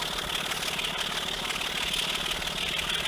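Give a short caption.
Class 25 diesel locomotive's six-cylinder Sulzer engine working hard as it hauls the train, a steady pulsing throb heard from a carriage window behind it, growing a little louder over the stretch.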